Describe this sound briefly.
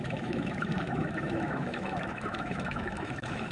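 Steady underwater water noise with gurgling.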